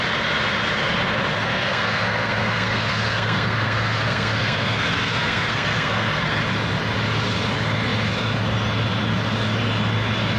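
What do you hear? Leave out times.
Boeing 777's GE90 turbofan engines running at taxi power.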